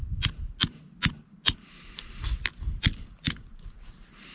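A series of about ten sharp cracks, a little over two a second, of a hand-held stone striking boiled crab shell to crack it open.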